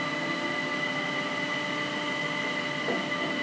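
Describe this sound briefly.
Kaohsiung MRT Red Line train heard from inside the car, with a steady electrical hum and several fixed tones over running noise.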